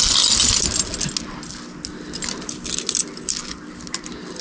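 Metal costume jewelry jangling and clinking as hands rummage through a heap of necklaces and bracelets. It is loudest in the first second, then thins to faint scattered clicks.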